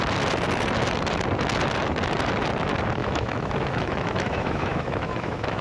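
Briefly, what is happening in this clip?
Open-cab side-by-side off-road vehicle's engine running as it drives along, with heavy wind buffeting the microphone.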